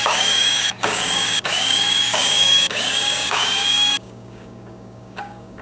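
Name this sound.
cordless drill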